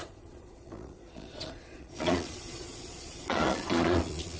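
Kitchen handling sounds: a faint click early on, then a couple of sharp knocks and clatters about three and a half seconds in as a ceramic pie dish and cookware are handled over the gas stove grates.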